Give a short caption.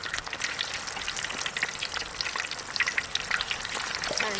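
Battered chicken feet deep-frying in a large wok of hot oil.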